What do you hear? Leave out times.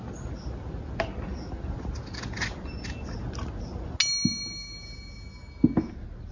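Kitchen knife slicing peeled peaches on a wooden cutting board.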